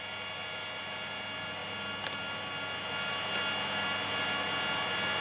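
Trenitalia electric locomotive pulling away slowly at the head of an express train: a steady hum with a high multi-tone whine from its traction equipment, growing slightly louder as it passes, with a couple of faint clicks.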